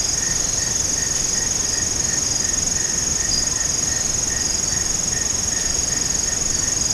Forest Morning #2
Stereo field recording taken at 6:15AM deep in the woods of rural North Carolina on the eastern seaboard of the United States. Largely free of human sounds.